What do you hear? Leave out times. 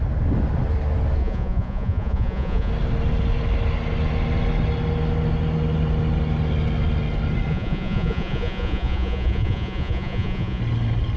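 Game-drive vehicle on the move: a steady low engine drone with road rumble, the engine note shifting a little now and then.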